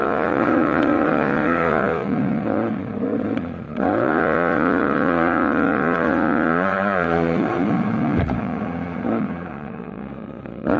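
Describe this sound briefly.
A motor vehicle's engine revving hard.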